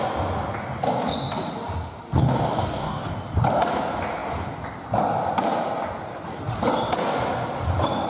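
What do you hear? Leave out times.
A squash57 (racketball) rally in an enclosed squash court.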